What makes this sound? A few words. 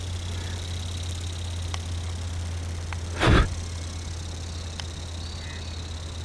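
hum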